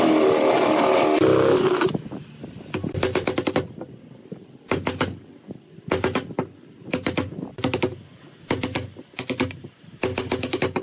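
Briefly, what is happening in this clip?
Cordless drill boring into a pine beam.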